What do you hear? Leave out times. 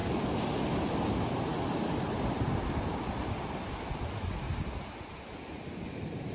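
Ocean surf breaking and washing up a sandy beach, with wind buffeting the microphone.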